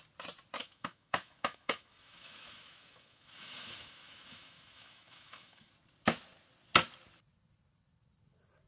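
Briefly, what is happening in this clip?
A blade chopping into bamboo.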